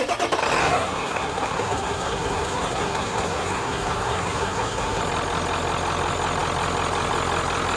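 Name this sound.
diesel truck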